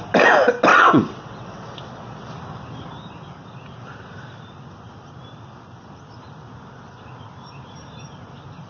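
A man coughs twice, loud and short, about half a second in; after that only a faint steady background.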